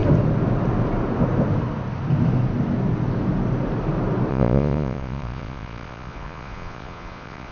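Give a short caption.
Heavy low rumble of road traffic crossing the bridge overhead.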